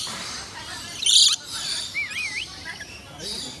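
A flock of lories and lorikeets chattering as they feed, with one loud, harsh screech about a second in, then short wavering whistled calls.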